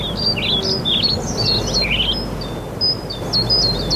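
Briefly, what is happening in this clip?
Birds chirping: short high chirps repeated in small groups, with two runs of quick warbling notes separated by a pause, over a low, steady background rumble.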